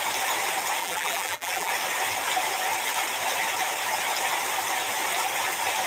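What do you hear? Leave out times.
Steady low background hiss of room noise.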